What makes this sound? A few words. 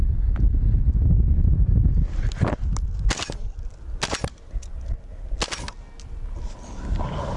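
wind noise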